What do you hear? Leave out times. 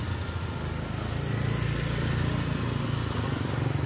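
Motorbike engine passing close on a wet street.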